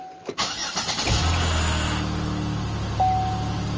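2009 Chevy Impala engine being started: a short crank about a second in, then the engine catches and settles into a steady idle. A single dashboard warning chime sounds near the end.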